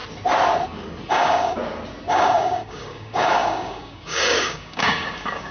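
A man's sharp, forceful breaths, six or seven of them about a second apart, as he braces to deadlift 500 pounds for a single rep.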